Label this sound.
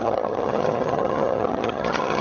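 skateboard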